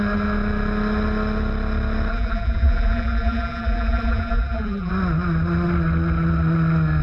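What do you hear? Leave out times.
ROK 125cc two-stroke kart engine at racing speed, heard from on board. Its pitch climbs steadily along the straights and drops off quickly each time the kart slows for a corner, several times over.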